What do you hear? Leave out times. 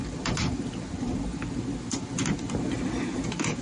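Small precision screwdriver driving tiny screws inside an open laptop: a few scattered light clicks and taps of the metal bit and screws.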